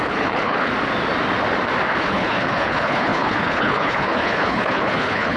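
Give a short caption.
Mountain creek rushing over rocks, a steady white-water rush.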